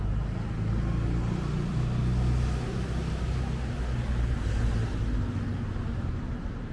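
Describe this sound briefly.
A car driving past on the street.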